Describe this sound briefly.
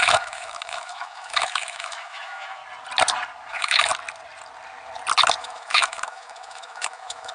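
Scattered computer mouse clicks and keyboard taps, sped up with the fast-forwarded screen recording, so they come as thin, quick, irregular ticks.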